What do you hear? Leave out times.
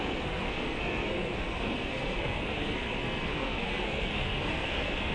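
Steady ambience by a creek.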